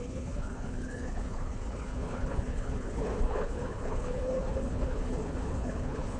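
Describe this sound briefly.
Muni Metro light-rail car running, heard from inside the car: a steady low rumble.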